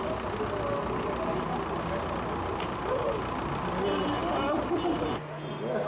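Street traffic noise, with a vehicle engine running, and faint voices calling in the distance.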